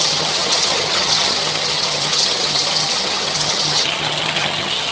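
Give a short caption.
Heavy rain falling steadily, an even hiss of rain on the street and the surfaces around it.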